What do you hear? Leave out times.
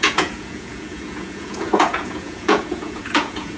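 Scattered clicks and knocks of a small cargo strap's metal hook and buckle against pad eyes and the metal frame of a pressure washer as the strap is threaded through its wheel, about eight in all.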